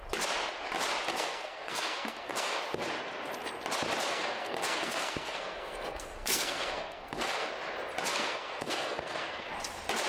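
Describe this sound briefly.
Gunfire along a shooting range's firing line: many sharp, irregular shots, some overlapping.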